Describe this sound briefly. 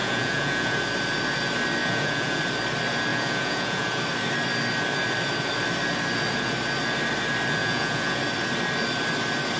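Automatic powder-liquid mixer running at speed, its agitator stirring a white powder batch in a stainless-steel bowl: a steady rushing noise with a constant high whine over it.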